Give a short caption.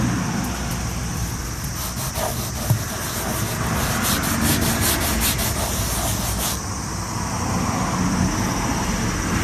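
Microfiber cloth rubbing back and forth over a textured plastic car door panel, wiping off foundation makeup marks.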